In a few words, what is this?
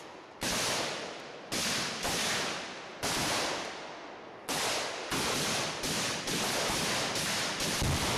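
gunfire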